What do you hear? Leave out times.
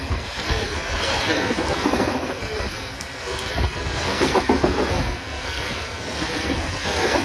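CSX coal train's loaded-type open-top coal cars rolling past close by: a continuous rumble of steel wheels on rail, with irregular loud clacks as the wheels cross rail joints.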